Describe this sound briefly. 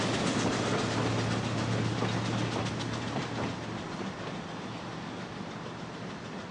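Two steam locomotives, Quincy Railroad #2 and Robert Dollar Co. #3, working a train past with steady exhaust and rail noise.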